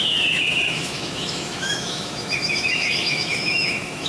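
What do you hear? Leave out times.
Small songbirds singing and calling over and over, many short high phrases, several sliding downward, over a faint steady background hiss.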